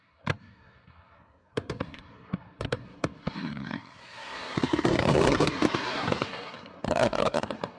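Daylight fireworks firing and bursting: a few separate sharp bangs, then a quick run of bangs from about one and a half seconds in, swelling about halfway through into a dense, loud rushing barrage. A last flurry of bangs comes near the end and fades away.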